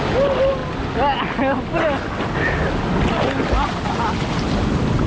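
Fast-flowing stream water rushing and splashing around a person sliding head-first through the current, steady throughout. Short shouted voice calls break in over the water several times.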